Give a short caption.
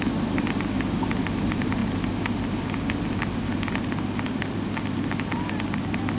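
Great tit nestlings begging with many short, high-pitched cheeps over a steady low hum.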